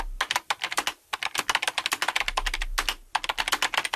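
Computer keyboard typing: a fast, uneven run of key clicks with a couple of brief pauses.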